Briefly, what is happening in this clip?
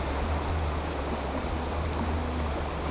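Beach ambience: a steady high drone of insects, over a soft wash of water at the shore and wind rumbling on the microphone in uneven gusts.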